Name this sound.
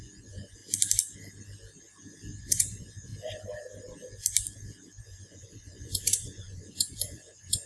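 computer mouse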